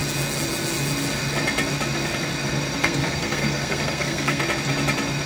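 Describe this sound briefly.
Milling spindle of a 1998 Shoptask XMTC lathe-mill combo running steadily, with a boring head spinning and its cutter boring out the hole in a metal ring; a steady motor hum carries several steady tones, with a few faint ticks.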